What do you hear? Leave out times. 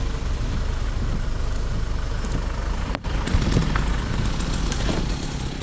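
Petrol chainsaw idling.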